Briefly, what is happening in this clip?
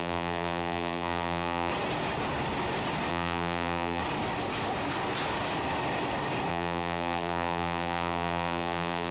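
Empty open-top freight wagons rolling past at speed: a steady, loud rumble and rattle of steel wheels on rail, with scattered sharp knocks.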